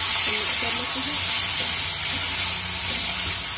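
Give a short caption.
Cauliflower florets sizzling and frying in hot mustard oil in a kadhai, stirred with a metal spatula.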